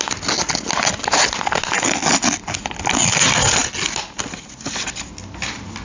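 A small hand-made paper packet being torn open by hand: paper tearing, crinkling and rustling in quick crackly strokes, with a louder stretch of rustling a little past halfway as a paper card is pulled out.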